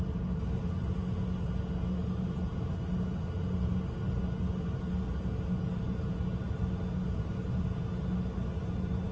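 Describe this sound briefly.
City bus heard from inside the passenger cabin while underway: a steady engine and drivetrain hum with road noise.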